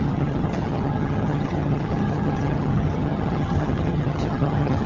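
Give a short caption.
Steady wind rumbling on the microphone, with a faint steady hum underneath.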